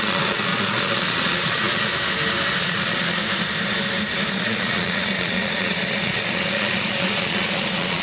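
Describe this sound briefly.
An A-10 Thunderbolt II's twin General Electric TF34 turbofan engines running at taxi power: a steady jet rumble with a steady high whine over it.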